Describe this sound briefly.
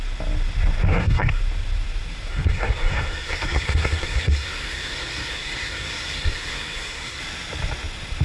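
Whitewater rushing and churning through a concrete spillway and over river rapids, a steady rush throughout.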